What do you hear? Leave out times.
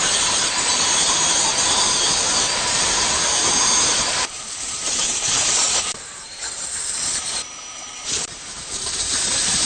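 Angle grinder with an abrasive disc grinding ceramic tile and mortar along the edge of a countertop sink opening: a loud, hissing grind that stops briefly several times and starts again.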